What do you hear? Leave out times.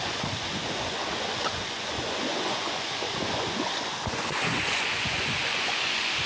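Steady rush of water at a dam, with wind buffeting the microphone.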